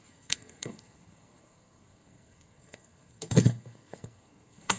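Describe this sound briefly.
Scattered clicks and knocks of a disassembled Tokyo Marui M9 electric airsoft pistol's frame and small parts being handled on a rubber work mat.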